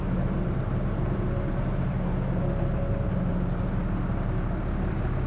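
TCM forklift's diesel engine running steadily while the forklift carries a heavy stack of sandwich panels on its forks.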